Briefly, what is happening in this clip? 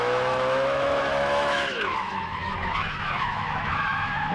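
Two BMW drift cars, a V8 E39 and an E36, drifting in tandem.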